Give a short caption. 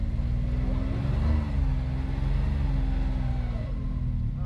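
Can-Am Maverick X3 side-by-side's turbocharged three-cylinder engine heard from on board, its revs rising and falling as the throttle is worked over a rough, muddy trail.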